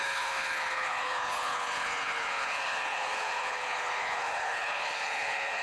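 Alarm siren winding down: a loud wail of several tones together, falling slowly and steadily in pitch.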